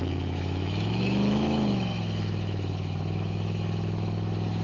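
SUV engine running under load on a muddy uphill climb in two-wheel drive. It revs up about a second in, falls back within about a second, then holds a steady drone.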